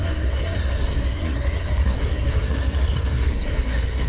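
Motorcycle engine running steadily at low revs as the bike rolls along slowly, its low hum under a steady haze of wind and road noise.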